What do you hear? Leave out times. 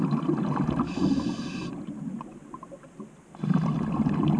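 A scuba diver breathing through a regulator underwater.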